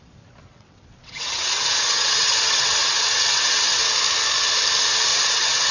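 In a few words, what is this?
power tool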